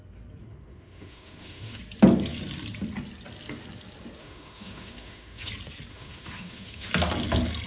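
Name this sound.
water tap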